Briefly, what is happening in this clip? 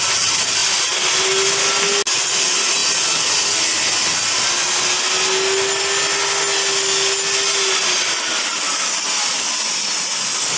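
Table saw running and ripping pine boards lengthwise into thin strips: a steady, loud whine and hiss of the blade in the wood, with a tone that comes and goes several times as the boards are fed through.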